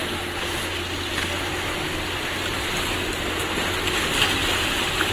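Waves and water washing, with the faint steady drone of a distant Mercury F20 four-stroke outboard pushing a small boat at speed.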